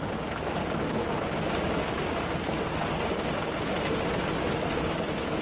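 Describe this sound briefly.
Portable rock crushing plant running, with a steady loud mechanical din and a continuous clatter of stone passing through the feeder, crusher and conveyors.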